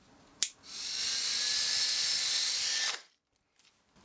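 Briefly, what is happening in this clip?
Scattered clicks and handling noises of small parts on an RC truck chassis.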